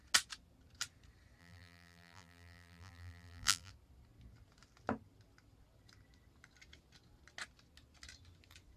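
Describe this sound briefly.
Scattered sharp clicks and taps of AA batteries and the plastic casing of an opened portable cassette player being handled, about a dozen in all.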